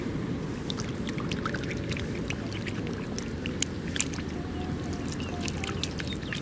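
Dozens of catfish thrashing in shallow muddy water, with many small wet splashes and pops over a steady low rumble.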